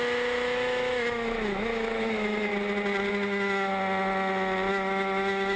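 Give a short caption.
A 2007 Suzuki GSX-R 600's inline-four engine running at high revs, heard onboard the race bike. Its pitch rises and dips as the throttle is rolled and gears change, with wind rush over the bike.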